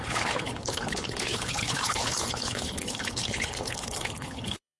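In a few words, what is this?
brine splashing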